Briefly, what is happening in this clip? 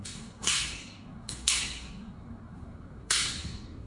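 Toggle handles of a miniature-circuit-breaker-style switch snapping on and off by hand: about ten sharp plastic clicks at irregular intervals.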